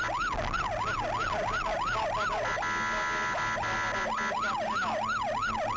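Police car siren on a fast yelp, its pitch sweeping up and down nearly three times a second. About two and a half seconds in it switches for nearly two seconds to a steady tone, then goes back to the yelp.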